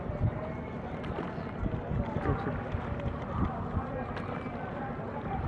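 A wooden rowboat being rowed by hand, the oars giving a few sharp, irregular knocks against the boat, over a background of indistinct voices.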